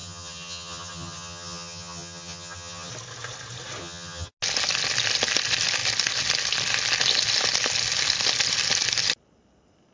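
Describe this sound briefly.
Pieces of fresh pike sizzling in hot oil in a frying pan, with a couple of light knocks as the pieces go in.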